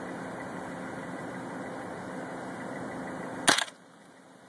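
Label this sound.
rifle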